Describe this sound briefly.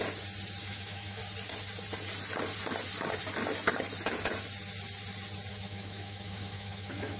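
Chicken tikka pieces, chopped peppers and onion sizzling steadily in a hot pan of oil and curry sauce as they are stirred, with sharp clicks of the stirring utensil against the pan.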